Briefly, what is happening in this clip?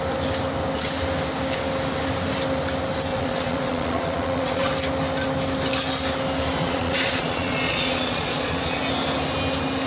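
Steel trowel scraping and spreading cement mortar along the top of a concrete block wall, with a few short knocks, over a steady machine hum.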